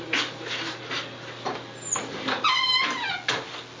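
A dog gives one short whine that falls in pitch, about three seconds in, among a few soft knocks over a steady low hum.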